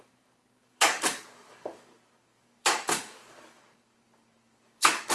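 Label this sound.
staple gun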